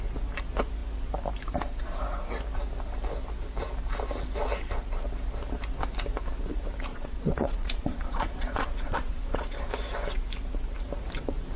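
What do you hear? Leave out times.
A person biting and chewing soft thin-skinned steamed buns, with many short wet mouth smacks and clicks. A steady low hum runs underneath.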